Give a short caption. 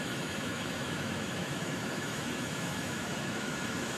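Medical helicopter's turbine engine running steadily on the ground: a constant rushing noise with a faint steady whine, unchanging throughout.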